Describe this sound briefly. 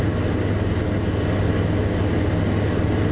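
Steady drone of a Tecnam P92 Echo Super's Rotax 912 engine and propeller in level cruise, heard inside the cockpit: a strong, unchanging low hum with a constant higher tone over it.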